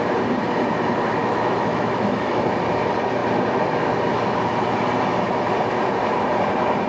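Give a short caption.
Dhauli Express passenger train running at speed, heard from an open coach door: a loud, steady rush of wheels on the rails.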